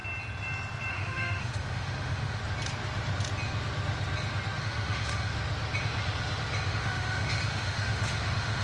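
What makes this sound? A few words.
freight train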